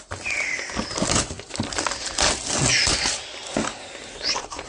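Plastic wrapping on a sealed baseball card box crinkling and tearing as gloved hands strip it off and open the box, with a few sharp clicks of the cardboard being handled.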